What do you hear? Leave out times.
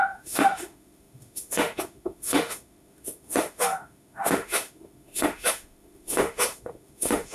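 Chef's knife chopping zucchini on a plastic cutting board.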